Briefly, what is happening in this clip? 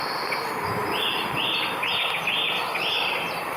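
Wild birds singing outdoors.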